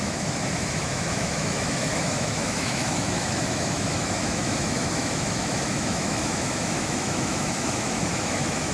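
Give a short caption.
A waterfall and the white-water rapids below it, rushing steadily.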